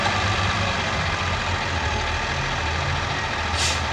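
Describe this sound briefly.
Engine of a hay bale squeeze running steadily while loading bales.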